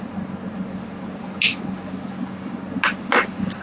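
Mouth sounds from puffing on cigars: a brief hiss of air about one and a half seconds in, then two sharp lip smacks a third of a second apart about three seconds in, over a low steady hum.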